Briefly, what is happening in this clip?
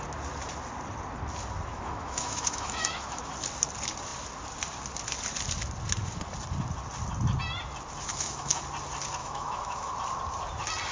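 Rustling and crackling of plant stems and foliage as annual flowers are pulled up by gloved hands, with a few short bird calls in the background.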